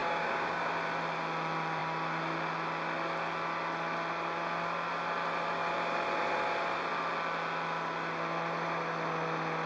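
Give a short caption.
Strip of sandpaper rubbed quickly back and forth over a knife's epoxy resin handle.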